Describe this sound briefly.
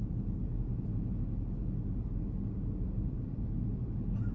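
Steady low rumble of a Boeing 737-300 cabin in flight, heard from a window seat over the wing: the CFM56-3 turbofan engines and the rush of airflow over the fuselage during descent.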